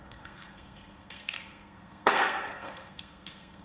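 Hard plastic draw ball being handled and twisted open: a few light clicks, then one sharp crack a little over two seconds in.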